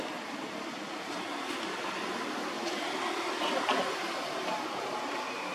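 Steady outdoor background noise, an even hiss with no clear single source, with a few faint short higher sounds about halfway through.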